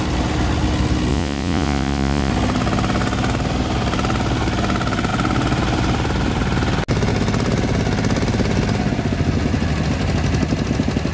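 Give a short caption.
Mini tractor diesel engines running hard under load, a steady clattering drone as a VST Shakti VT 224 1D pulls a mud-stuck Escorts Steeltrac 15 on a tow strap.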